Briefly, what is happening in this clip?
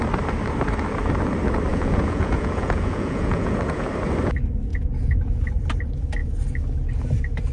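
Car cabin noise on the move.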